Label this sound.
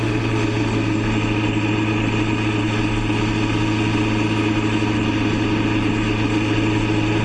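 motorcycle engine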